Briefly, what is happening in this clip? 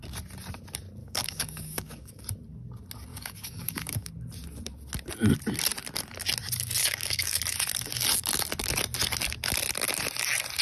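A foil Pokémon booster pack being torn open and crinkled by hand. A few light clicks and rustles come first.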